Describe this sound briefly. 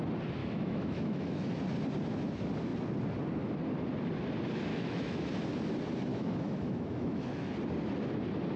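Wind buffeting the microphone in a steady rumble, with a higher hiss of surf on shingle swelling now and then.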